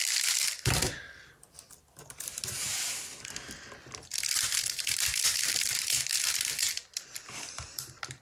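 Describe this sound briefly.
A Square-1 puzzle being turned fast.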